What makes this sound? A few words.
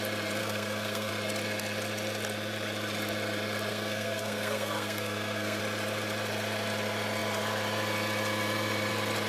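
tractor engine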